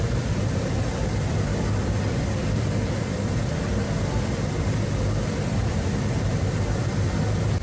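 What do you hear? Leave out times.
Large drum coffee roaster running: a loud, steady noise of fans and motors with a constant low hum, while freshly roasted beans are stirred in its cooling tray.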